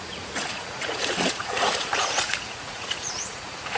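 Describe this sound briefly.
Water splashing and sloshing in irregular steps as a person wades through a shallow stream.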